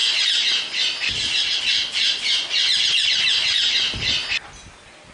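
A flock of birds calling in a dense, rapid chatter of short, high notes, which stops abruptly about four and a half seconds in.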